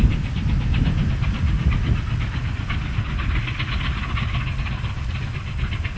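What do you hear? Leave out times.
Chinese QJ-class 2-10-2 steam locomotive working a long freight train at a distance.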